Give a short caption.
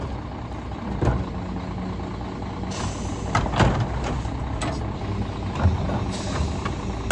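Volvo WXLL rear-loader garbage truck with a Heil 5000 body idling at the curb, its diesel engine humming steadily, with several louder stretches and a few short hisses of air as yard-waste carts are emptied into the hopper by hand.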